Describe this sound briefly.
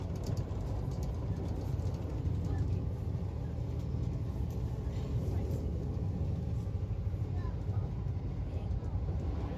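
Steady low rumble of a diesel-locomotive-hauled passenger train running along the line, heard from inside the coach.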